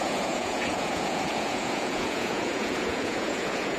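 River water rushing steadily over rocks, with a single sharp click near the end.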